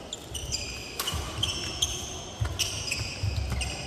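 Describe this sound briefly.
Badminton doubles rally on a wooden sports-hall floor.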